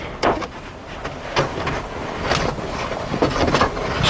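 A baking tray sliding and scraping onto the shelves of a wooden rack, with several sharp knocks as it meets the wood.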